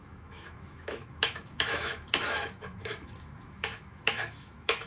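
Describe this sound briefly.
Kitchen knife chopping mushrooms on a cutting board.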